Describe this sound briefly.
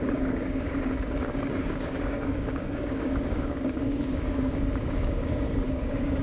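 2021 Specialized Stumpjumper EVO Comp 29 mountain bike rolling over a dirt trail, heard from a chest-mounted camera: continuous tyre and rattle noise over a steady hum, with short knocks from bumps.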